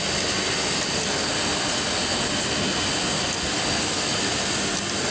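CNC wood router running: a steady mechanical rush with a thin high whine held throughout, as from the spindle and dust extraction, with a few faint ticks.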